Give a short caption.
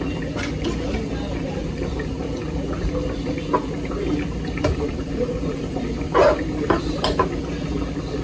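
Pasta simmering in water and evaporated milk in a pot, bubbling steadily. As it is stirred, a spoon scrapes and knocks against the pot now and then.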